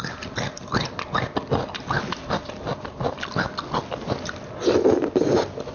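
Close-miked wet chewing and lip smacks on spicy braised beef bone marrow. Near the end comes a louder, longer slurp as marrow is sucked from a beef bone.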